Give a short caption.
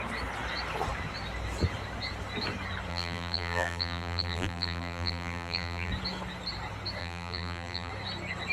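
Rural tropical outdoor ambience.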